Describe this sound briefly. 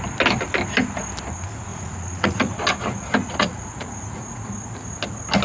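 Metal clinks and wooden knocks from a round metal rod being worked into a hole in a wooden ramp board.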